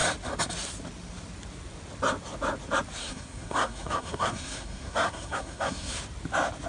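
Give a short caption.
Felt-tip marker scribbling on paper in quick back-and-forth colouring strokes.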